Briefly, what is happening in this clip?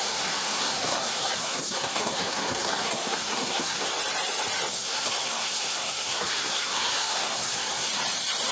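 High-pressure washer jet spraying water onto a car's wheel, bodywork and the wet pavement.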